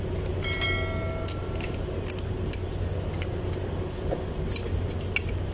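Small metal parts of a drum brake shoe clicking and clinking as they are handled and fitted, with one brief metallic ring about half a second in. A steady low hum lies underneath.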